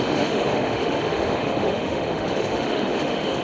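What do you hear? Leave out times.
Mountain bike descending a rocky, loose-gravel trail at speed: tyres rumbling and crunching over stones and the bike rattling, mixed with wind rushing over the action camera's microphone.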